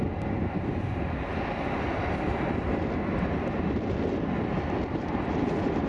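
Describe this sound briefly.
Boeing 747-400's General Electric CF6-80C2 turbofan engines running as the jet taxis after landing: a steady jet rumble and hiss.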